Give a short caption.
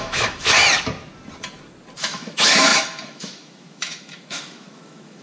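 Handheld power driver run in short trigger bursts, its motor whining up and down, most likely backing screws out of the snowblower's panels.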